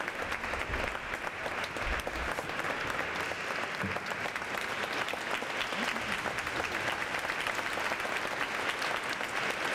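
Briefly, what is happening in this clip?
Audience applauding.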